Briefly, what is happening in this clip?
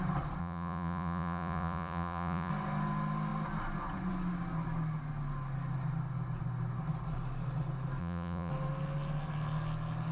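Mazda MX-5 Miata's four-cylinder engine at racing speed, heard from inside the cabin.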